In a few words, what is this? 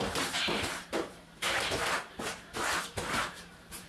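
squeegee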